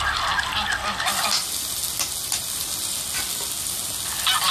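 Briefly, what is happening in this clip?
Domestic geese honking on and off.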